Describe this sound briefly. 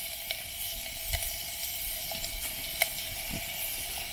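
Sausage sizzling in its own fat in a steel camping mug over a wood fire: a steady faint hiss with scattered sharp crackles from the fire.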